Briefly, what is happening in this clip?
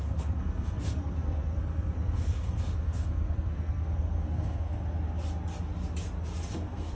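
A glass-walled Italian passenger lift running between floors: a steady low hum from the moving car.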